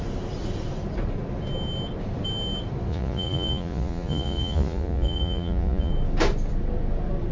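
Scania K230UB bus's door-closing warning beeper sounding six evenly spaced high beeps, about one a second. A sharp clunk follows near the end as the door shuts, with the bus's engine idling underneath.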